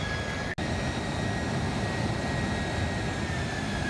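Boeing 767 jet engines running on the ground during an engine run-up: a steady roar with a high whine that slides down in pitch over the last second. The sound cuts out for an instant a little under a second in.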